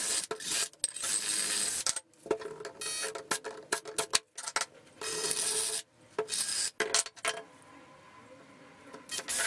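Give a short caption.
Makita cordless drill spinning a small brass wire wheel against the lantern's metal parts, brushing the metal clean in repeated bursts that start and stop abruptly.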